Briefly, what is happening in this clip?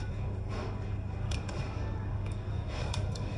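Scattered light clicks and taps from fingers working an opened iPhone 12 Pro: parts pressed into place inside it and the display pressed down onto the frame as the phone is closed up after a speaker replacement. A steady low hum runs underneath.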